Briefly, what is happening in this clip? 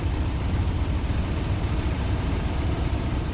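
Chevy engine idling steadily as it warms up from cold.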